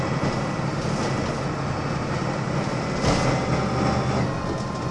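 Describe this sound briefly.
Volvo B6BLE single-deck bus running along, heard from inside the passenger saloon.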